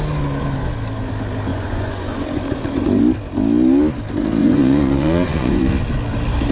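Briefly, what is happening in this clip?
KTM 300 XC two-stroke dirt bike engine revving hard. Its pitch rises and falls again and again as the throttle is opened and shut.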